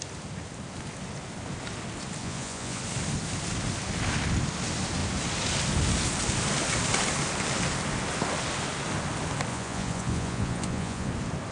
several people passed by me on skis and snowboards 14 march 2023